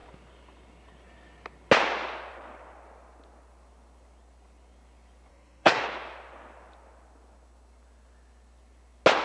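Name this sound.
revolver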